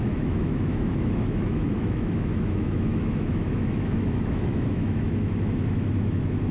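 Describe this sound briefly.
MWM 6.12 TCE six-cylinder turbo-diesel of a VW 17.230 EOD bus running steadily under way, a constant low drone mixed with road noise.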